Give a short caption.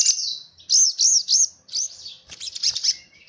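Male olive-backed sunbird (sogon) singing loudly and continuously: long, very rapid high trills and chatter, broken by short falling whistled notes.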